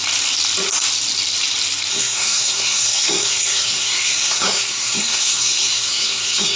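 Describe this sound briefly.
Garlic cloves and cumin seeds sizzling in hot oil in a non-stick frying pan, with a steady frying hiss.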